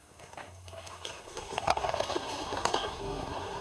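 A large alligator, about ten feet long, plunging into the water, a splashing rush with crackles that builds about a second in, is loudest around two seconds and then dies down.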